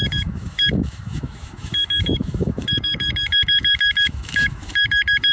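Metal detector sounding a high, steady-pitched tone in repeated beeps and quick runs of beeps as its coil is swept back and forth over a buried target, the signal that the operator reads as a quarter. A low rumble runs underneath.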